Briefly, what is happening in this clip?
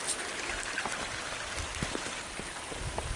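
Small rocky creek running and splashing over stones: a steady rushing hiss.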